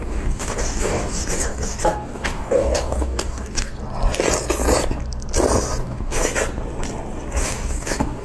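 Close-miked eating: biting into and chewing chili-coated braised meat, with wet mouth smacks and irregular clicks as it is torn and chewed.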